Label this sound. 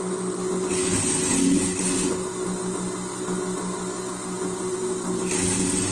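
sewing machine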